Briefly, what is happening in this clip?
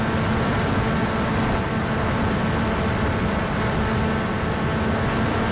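The electric motor and propeller of the Tek-Sumo RC plane, running with a steady droning tone over a rushing hiss.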